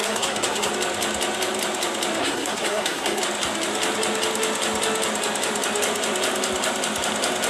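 Meatball-forming machine running: a fast, steady mechanical rattle with a hum beneath.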